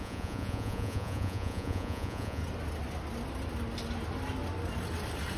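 Steady low rumble of distant city noise, with faint far-off voices in it.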